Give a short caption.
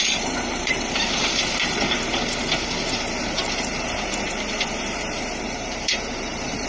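Heavy-equipment diesel engine idling steadily.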